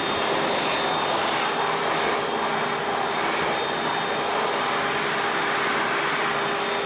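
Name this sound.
hand dryer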